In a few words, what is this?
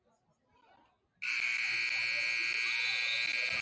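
buzzer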